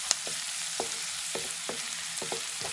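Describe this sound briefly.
Sliced onion and ginger sizzling in hot oil in a wok while a spatula stirs them, scraping and clacking against the pan.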